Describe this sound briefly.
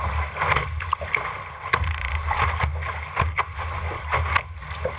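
RS600 trapeze skiff planing fast through chop: a continuous rush of water along the hull with frequent irregular slaps of waves and spray against the bow, over a low rumble.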